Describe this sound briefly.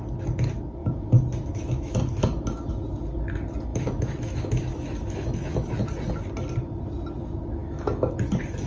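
A metal spoon stirring and scraping cake batter of flour, eggs and mashed banana in a glass bowl, with many small scrapes and clicks.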